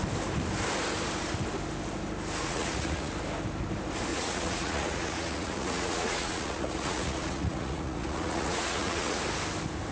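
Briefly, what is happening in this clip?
A riverboat's engine running at a steady hum, under wind buffeting the microphone and water rushing past the moving hull.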